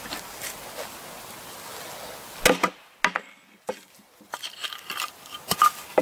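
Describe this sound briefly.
A hatchet splits a round of wood on a chopping stump.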